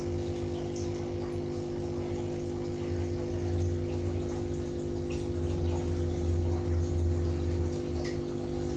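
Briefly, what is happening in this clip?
Steady electrical hum of aquarium equipment with faint trickling and dripping water.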